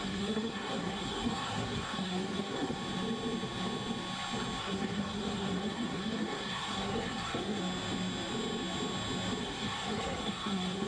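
CNC router spindle running with a steady high whine while a single-flute carbide V-bit engraves lettering into aluminium composite (Dibond) panel. Underneath, a lower, uneven buzz from the machine's axis drives stops and starts as the head makes short moves from stroke to stroke.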